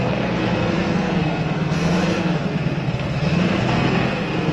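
GAZ-66 truck engine running as the truck crawls forward over rough ground, its revs rising and easing a little twice.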